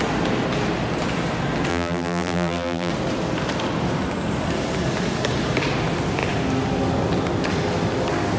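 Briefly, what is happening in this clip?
Indoor shopping mall ambience: a steady background of distant voices and footsteps.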